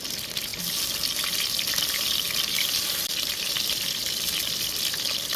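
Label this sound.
frying food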